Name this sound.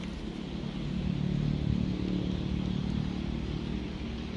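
road traffic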